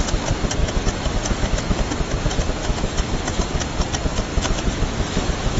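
Netherland dwarf rabbits chewing and rustling hay: rapid, irregular crisp clicks, several a second, over a steady hiss.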